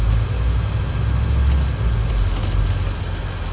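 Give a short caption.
Scania double-decker bus engine and drivetrain running as the bus drives along, heard inside the upper deck as a steady low rumble with road noise.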